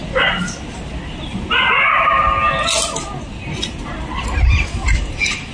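A faint animal call: a short call, then a drawn-out pitched call about a second long, with two low thumps near the end.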